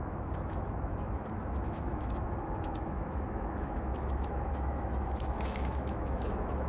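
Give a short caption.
Blue jay pecking at and picking up peanuts in a feeder bowl.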